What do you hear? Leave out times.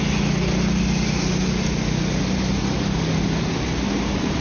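Battered pieces deep-frying in a large wok of bubbling oil, a steady sizzling hiss.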